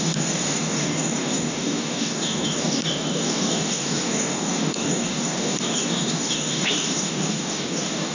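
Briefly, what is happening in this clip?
Riverside ambience.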